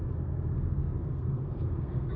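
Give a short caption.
Steady low road and engine rumble of a car driving, heard from inside the cabin.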